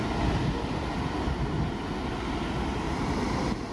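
Steady low rumbling noise, dropping slightly in level near the end.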